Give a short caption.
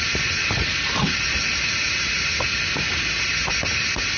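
Footsteps on a damp dirt path with the knocks and taps of an empty plastic jerrycan and a kettle being carried, a handful of short thuds and clicks.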